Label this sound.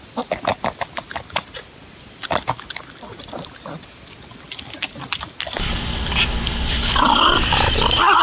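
dog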